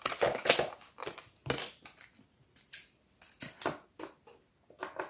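Scissors snipping at a plastic label on a new skateboard, with crinkling plastic. The sound is a faint, irregular run of short snips and crackles.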